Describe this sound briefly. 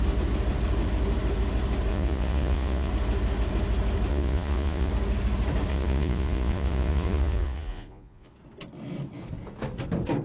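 1965 Dodge A-100's 318 V8 running at low speed, in need of a tune-up after 22 years of sitting.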